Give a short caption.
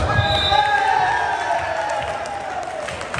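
Volleyball rally in a gym: the ball is served and repeatedly struck by hands and forearms, each hit a short slap, over players and spectators shouting and calling throughout.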